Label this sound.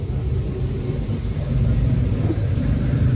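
motor vehicle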